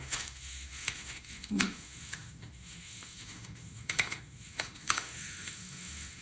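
Paper pages of a small handmade concertina sketchbook being opened and unfolded by hand: scattered faint rustles and short clicks of paper and card against the table.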